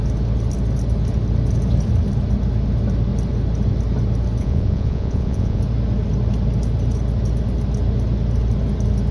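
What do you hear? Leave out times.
Steady low engine rumble and tyre noise of a large vehicle cruising at an even speed, heard from inside its cab.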